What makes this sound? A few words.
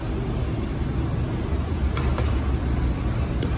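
background rumble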